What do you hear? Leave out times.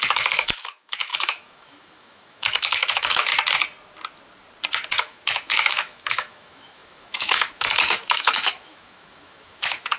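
Mechanical keyboard typing, quick flurries of key clicks separated by short pauses, as code is being entered.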